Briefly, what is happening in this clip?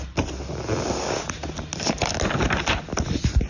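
Paper sticker having its backing peeled off and the sticker album's pages being handled.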